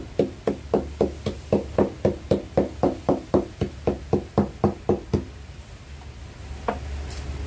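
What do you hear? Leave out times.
A broad kitchen knife chopping fresh leafy herbs on a round wooden cutting board.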